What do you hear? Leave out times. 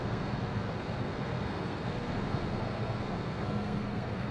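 MTR M-train standing at a platform with its doors open: a steady hum and rush from the train's running equipment, with a thin high whine held throughout.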